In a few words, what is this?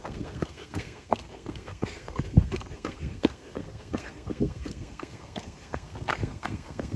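footsteps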